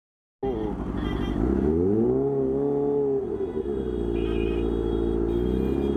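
Kawasaki Ninja H2's supercharged inline-four running at low speed in traffic after a half-second dropout at the start; the revs rise about two seconds in, hold, and drop back a second and a half later.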